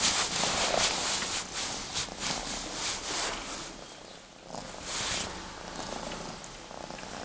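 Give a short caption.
A house cat purring steadily, with bursts of rustling from the bed sheet as it wriggles and plays with a hand.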